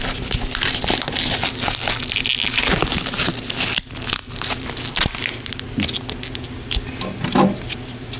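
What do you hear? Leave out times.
Rustling, scraping handling noise as a handheld camera rubs against skin and clothing.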